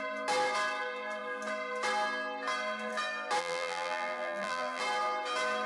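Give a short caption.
Swinging bronze church bells ringing together at close range inside the belfry, their clappers striking over and over so the strokes overlap in a continuous peal. The largest bell, tuned to G sharp, is swung by an electric motor and wheel, and its deep hum sounds under the higher bells.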